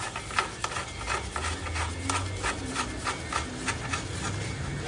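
Hand ratchet wrench turning a fastener under a truck: a steady run of short metallic clicks, about three to four a second, over a low steady hum.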